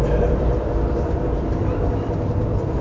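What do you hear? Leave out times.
Commuter train running at speed, heard from inside the carriage: a steady rumble of wheels on rails with a droning hum from the drive, and a few short clicks.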